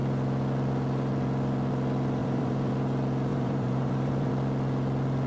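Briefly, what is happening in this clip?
Light aircraft's propeller engine running steadily at climb power, heard from inside the cabin as a loud, even drone with a strong low hum.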